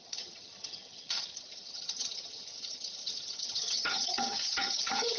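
Fresh curry leaves sizzling and spluttering in hot oil with crackled mustard seeds, as a tadka. It starts as a hiss with scattered pops, and about three and a half seconds in turns into dense, louder crackling as they are stirred.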